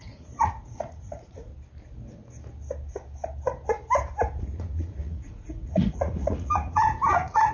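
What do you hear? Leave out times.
Litter of newborn puppies, a few days old, whimpering and squealing.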